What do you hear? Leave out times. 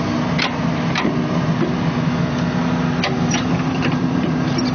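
New Holland Kobelco E80B midi excavator running steadily with a held humming tone while it digs.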